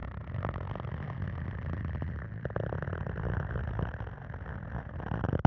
Sound effects > Other
I used the Jez Riley French 'Ecoutic' contact microphone with probe to record the probe moving along the outside of a beanbag.
movement, Contact, Mic, Scratch, friction, scrathing